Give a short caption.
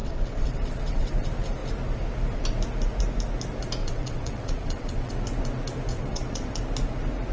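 Light, irregular ticks and clicks over a steady low hum.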